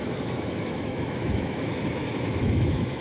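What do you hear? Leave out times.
Rice combine harvester running under load, its engine and crawler tracks making a steady clattering noise as it cuts flattened, waterlogged rice, with a tracked grain trailer running alongside.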